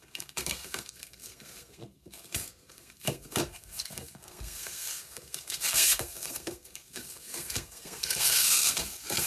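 Box and packaging of a flat-pack bookshelf being opened and handled: crinkling and tearing with scattered knocks, and a longer stretch of rustling near the end.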